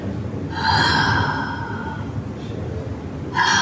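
A woman's voice making long, drawn-out, heavy breaths, acting out the creepy carrots' breathing. There are two of them: one about a second in, and a louder one starting near the end.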